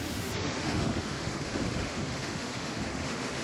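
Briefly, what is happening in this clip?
Severe hailstorm: hail and heavy rain pelting down as a dense, steady hiss. The sound changes abruptly a few times as one recording cuts to the next.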